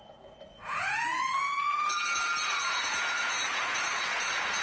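A game-show siren winds up about half a second in, rising in pitch and levelling off, marking the end of the contestants' answer time. It then fades into a steady noisy wash that lasts to the end.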